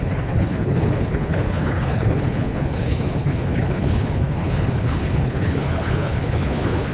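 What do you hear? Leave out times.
Freight cars of a Norfolk Southern mixed manifest train rolling past at close range.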